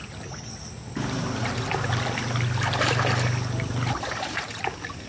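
Water swishing and splashing as a person wades through knee-deep floodwater. From about one to four seconds in, a low steady hum runs underneath.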